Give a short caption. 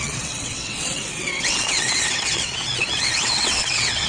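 Small electric motor and gear train of a 1/24-scale RC crawler whining and grinding, with clicks and creaks.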